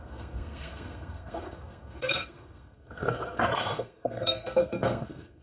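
A cloth wiping softly over damp corn husks, then a run of kitchenware knocks and clinks on the counter, the loudest cluster about three seconds in.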